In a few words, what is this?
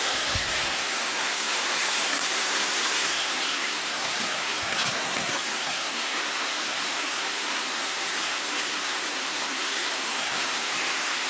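waterfall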